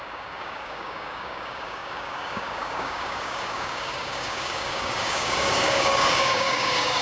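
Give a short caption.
EF200 electric locomotive hauling a long container freight train past.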